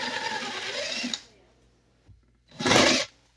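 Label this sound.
drill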